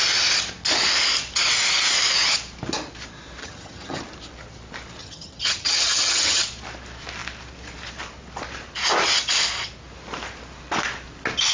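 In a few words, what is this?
spray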